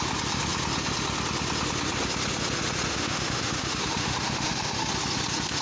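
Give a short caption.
Engine-driven paddy thresher running steadily as rice stalks are fed into its threshing drum.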